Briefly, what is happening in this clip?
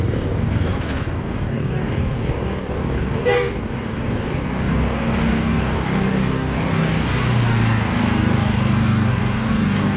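Tour bus telolet horns, multi-tone air horns, playing tunes in quick stepped notes over bus engines and road traffic.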